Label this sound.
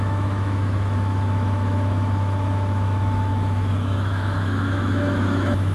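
excavator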